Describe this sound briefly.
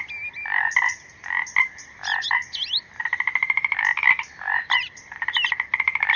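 Frogs croaking in a dense run of repeated calls over a steady high-pitched drone.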